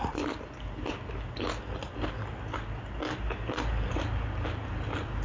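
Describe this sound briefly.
A person biting into a raw green vegetable and chewing crunchy food close to a lapel microphone.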